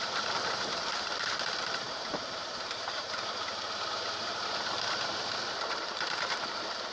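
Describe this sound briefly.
Many small clicks, knocks and rattles of a motorcycle and its mounted camera jolting over a rough, rutted dirt road, over a steady hiss.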